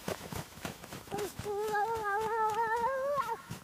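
Footsteps crunching through deep, dry snow as a child runs. About one and a half seconds in, a high voice holds one long, slightly wavering note for about two seconds.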